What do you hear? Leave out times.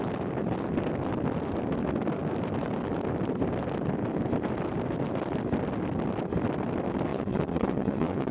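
Steady rush of wind on the microphone at the open window of a moving train, mixed with the train's even running rumble.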